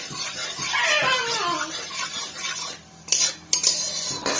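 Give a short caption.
A spatula stirring and scraping in an aluminium kadhai while cumin seeds and dried red chillies sizzle in hot mustard oil.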